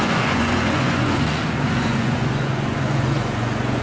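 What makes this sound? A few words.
engine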